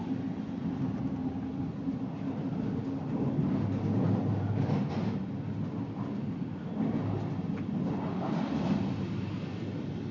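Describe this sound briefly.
Running noise of a City Night Line passenger coach at speed, heard from inside the carriage.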